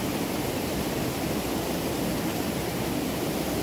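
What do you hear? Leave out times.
Waterfall: steady, unbroken rushing water, with no change in level.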